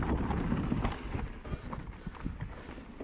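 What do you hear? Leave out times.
Mountain bike descending a rough dirt trail: tyres rumbling over gravel and rocks with knocks and rattles, mixed with wind buffeting the microphone.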